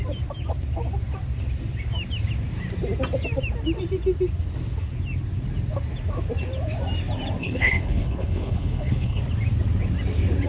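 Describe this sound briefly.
Chickens clucking as they feed.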